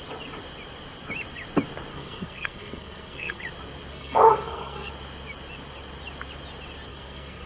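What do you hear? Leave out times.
Six short animal calls, spaced irregularly, two of them in a quick pair, over faint high chirping.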